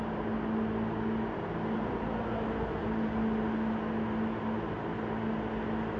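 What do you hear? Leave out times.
New York City subway train running: a loud, steady rumble with a steady low hum and fainter higher tones over it.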